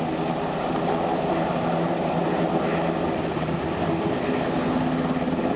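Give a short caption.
U.S. Coast Guard HH-60 Jayhawk helicopter's main and tail rotors and twin turboshaft engines running loud and steady as it lifts off into a low hover.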